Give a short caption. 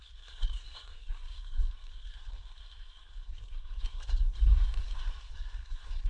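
Muddy water sloshing and splashing as people wade through a mud pit, with faint voices.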